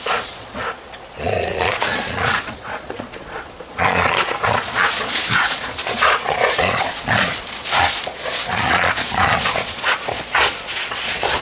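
A Samoyed making dog noises as it tugs and chews a rope leash, with a dense run of crackling, crunching strokes from snow and rope. These grow busier about four seconds in.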